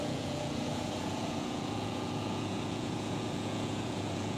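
A small engine running at a steady speed, an unchanging drone.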